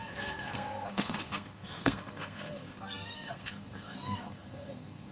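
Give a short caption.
Kittens mewing.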